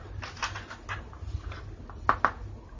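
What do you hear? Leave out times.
Paper stencil cut-outs being handled and laid on a sheet of paper: scattered light rustles and taps.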